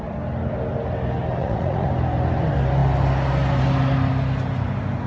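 An engine runs at a steady pitch, likely a motor vehicle. It steps up in pitch about two and a half seconds in, swells through the middle and eases off near the end.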